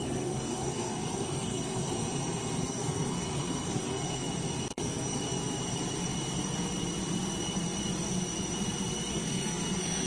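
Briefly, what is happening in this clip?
Steady jet-turbine whine and rumble around a parked Boeing 747-400, with high steady whistling tones over the noise.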